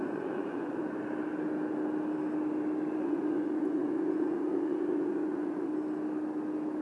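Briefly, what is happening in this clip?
Boeing 747-400 freighter's four turbofan engines at takeoff power during the takeoff roll and climb-out.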